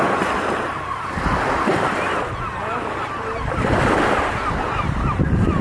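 Bay water washing at the shore with wind buffeting the microphone, the wind rumble growing heavier about halfway through. Many short calls from a crowd of seabirds run faintly through it.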